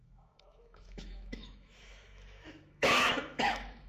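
A person coughing twice in quick succession, loud and sudden, about three seconds in.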